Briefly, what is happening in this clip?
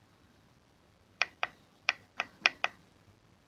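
Push button on the base of a small LED lamp being clicked in quick runs of three to eight presses.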